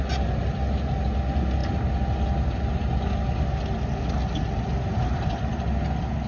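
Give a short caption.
A bulldozer's diesel engine running steadily under work, with a few sharp clicks now and then.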